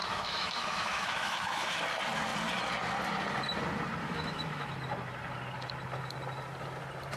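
A vehicle engine running with a steady low hum that sets in about two seconds in, under a rush of noise that swells and then fades around three seconds in.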